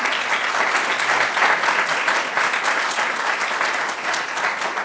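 Audience applauding steadily, the clapping tapering off near the end.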